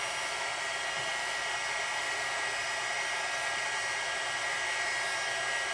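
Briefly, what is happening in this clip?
Craft embossing heat gun blowing steadily: a constant rush of air with a steady high whine from its fan motor, held over thermal receipt paper to heat it.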